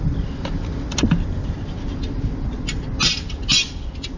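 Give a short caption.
A few sharp knocks and two short scrapes from hand tools at the dig, over a steady low engine hum.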